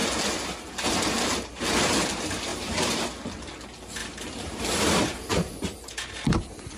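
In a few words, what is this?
fabric rustling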